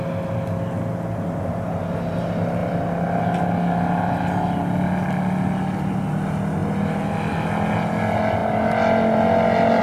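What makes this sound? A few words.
model airplane engine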